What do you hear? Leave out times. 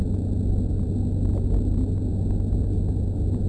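KiHa 40 diesel railcar running along the line, heard from inside the cab: a loud, steady low engine drone with the rumble of wheels on the rails.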